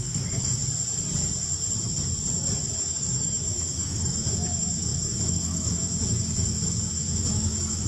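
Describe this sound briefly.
A steady, high-pitched insect chorus, one unbroken drone with no pauses, over a low steady rumble.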